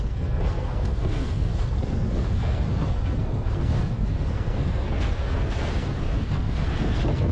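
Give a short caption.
Strong wind buffeting the action camera's microphone, with water rushing and splashing past while under sail.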